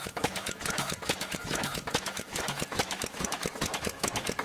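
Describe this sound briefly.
Vintage Lister single-cylinder stationary engine running steadily, with a rapid, even mechanical clatter.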